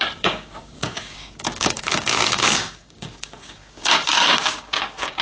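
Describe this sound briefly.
A deck of large oracle cards shuffled by hand, a run of papery swishes and riffling strokes.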